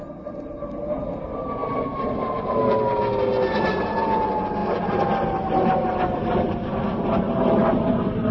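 Canadair CF-104D Starfighter's J79 turbojet howling as the jet flies past. Its whine glides slowly down in pitch and grows louder over a deep rumble.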